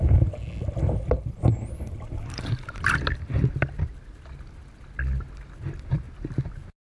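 A dolphin whistle, one thin high rising-and-falling call about half a second in. It is heard over irregular water sloshing and splashing against a snorkeler's camera housing as the camera comes up to the sea surface. All sound cuts off suddenly about six and a half seconds in.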